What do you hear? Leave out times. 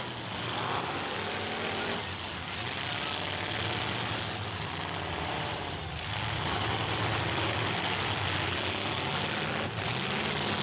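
Several full-size demolition derby cars running and revving hard at once, their engine pitches rising and falling over one another, with a few sharp crunches of cars colliding.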